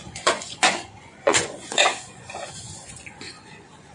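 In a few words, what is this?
dishes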